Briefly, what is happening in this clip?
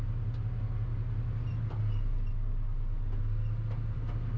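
A tractor-trailer's diesel engine running with a steady low drone as the truck drives up the road.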